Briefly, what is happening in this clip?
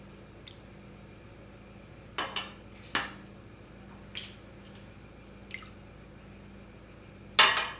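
Eggs being cracked on a glass bowl and dropped in.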